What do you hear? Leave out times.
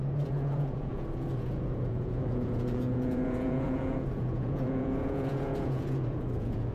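Renault 5 rally car's engine at stage pace, heard from inside the cabin: it revs up repeatedly with a drop in pitch at each gear change.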